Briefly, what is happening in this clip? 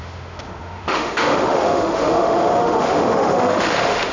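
Skateboard wheels rolling across a skatepark, the rolling noise swelling and fading in long passes. Several sharp knocks come from the board hitting the ground.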